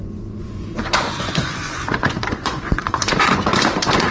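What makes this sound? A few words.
food packet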